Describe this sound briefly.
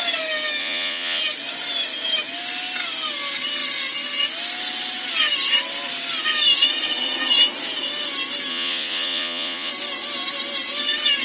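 Angle grinder grinding seam sealer and paint off car-body sheet metal to bare the spot welds. Its pitch wavers up and down as the disc bites and eases off.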